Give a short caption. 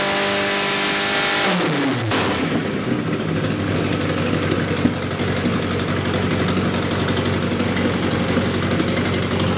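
Volvo B230 2.3-litre four-cylinder engine running on an engine dyno: held at a steady high speed under load.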